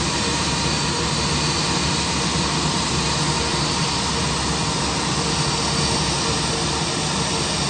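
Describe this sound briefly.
Steady jet turbine whine and rumble on an airport ramp, with several high tones held over the noise.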